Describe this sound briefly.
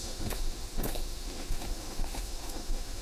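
Close-miked mouth sounds of a person biting and chewing a soft cream-layered cake: scattered sharp wet clicks and smacks.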